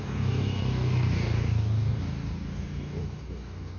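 Motor vehicle engine hum on a wet street, swelling about half a second in and fading over the next two seconds, over a steady hiss of traffic.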